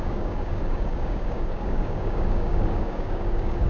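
Semi truck cab noise at highway speed: a steady low rumble of engine and road, with a faint steady hum joining about halfway through.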